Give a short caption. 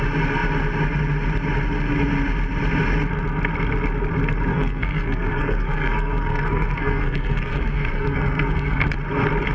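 Steady drone of wind and road noise on a handlebar-mounted action camera as the bicycle rides along.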